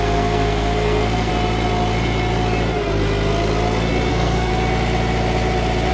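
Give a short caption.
Kubota tractor's diesel engine running steadily.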